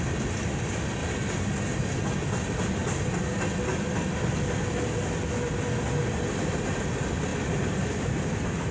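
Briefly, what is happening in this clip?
Empty coal cars of a Union Pacific freight train rolling past at close range: a steady rumble and clickety-clack of steel wheels on rail.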